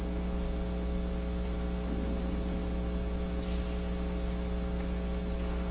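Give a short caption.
Steady low electrical mains hum with a stack of even overtones and a faint hiss under it.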